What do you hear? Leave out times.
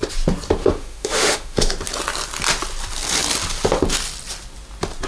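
Plastic shrink wrap crinkling and tearing as it is stripped off sealed trading-card boxes, in irregular sharp crackles mixed with the handling of the cardboard boxes.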